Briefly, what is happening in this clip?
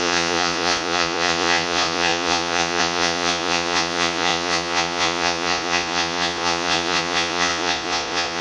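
Naturally aspirated Cummins 5.9 inline-six diesel idling steadily on its first run after installation, a continuous train of even firing pulses.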